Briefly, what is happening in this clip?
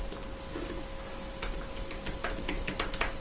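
Typing on a computer keyboard.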